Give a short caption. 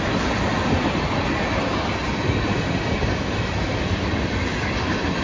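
Freight train cars rolling past, their wheels clicking and clacking steadily over the rails.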